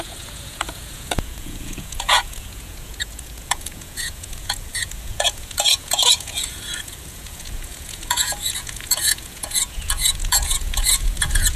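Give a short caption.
Fried rice (nasi goreng) sizzling in a pan, with a utensil scraping and clicking against the pan as it is stirred.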